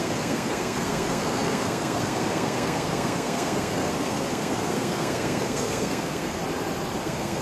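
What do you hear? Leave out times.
Floodwater pouring and churning through a building.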